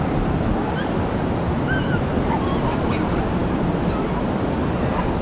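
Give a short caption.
Ocean surf washing steadily onto the beach, with wind.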